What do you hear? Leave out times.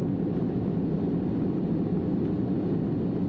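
Steady, loud cabin roar inside an Airbus A330-300 climbing out after takeoff: its Rolls-Royce Trent 700 turbofans under power, with airflow over the fuselage, heard from a seat beside the wing.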